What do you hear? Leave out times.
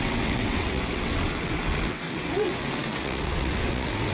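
Steady city street traffic noise, a constant rumble and hiss.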